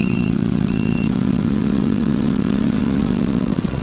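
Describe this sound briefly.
Motorcycle engine running steadily under way with wind noise, heard from on the bike.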